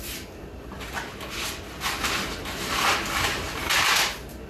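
Dry spaghetti being broken and handled over a pan: rustling and crackling, then a few sharp, loud snaps near the end.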